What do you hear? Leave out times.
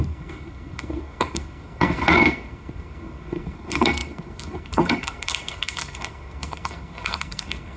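Toy blind-bag wrappers being torn open and handled, crinkling and crackling irregularly, with a few louder rustles.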